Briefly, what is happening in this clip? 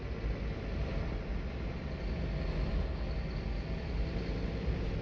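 Scania K230UB single-deck bus's engine running as the bus drives, heard from inside the rear of the saloon, with road and body noise.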